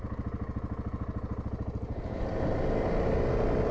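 2017 Yamaha Grizzly 700 ATV's single-cylinder four-stroke engine running at low speed with an even pulsing beat. About two seconds in, it becomes louder and rougher as the ATV moves along the dirt trail.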